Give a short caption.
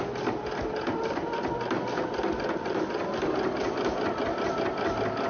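Electric sewing machine topstitching: a rapid, even run of needle strokes over the motor's hum.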